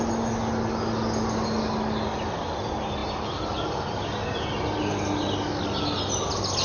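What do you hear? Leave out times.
Small birds chirping at intervals.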